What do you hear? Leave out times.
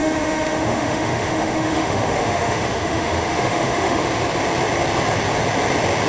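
Electric locomotive hauling a passenger train out of a station.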